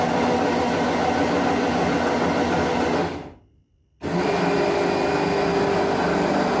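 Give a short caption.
Electric hand-blender chopper (rondo) motor running as it grinds granulated sugar into powdered sugar. It is worked in short bursts.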